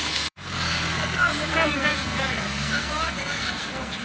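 A motor vehicle engine running steadily at idle, with faint voices talking over it. The sound briefly drops out about half a second in.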